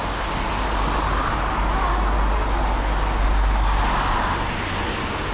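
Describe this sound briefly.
Street traffic noise, with a road vehicle passing close by.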